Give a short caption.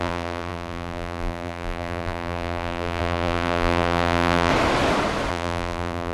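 Ocean surf: waves breaking and washing up on a beach, rising and falling in slow surges.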